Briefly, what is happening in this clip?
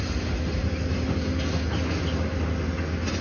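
Construction-site machinery running: a steady low engine-like drone with a held hum. Now and then there are short clicks and scrapes from the work.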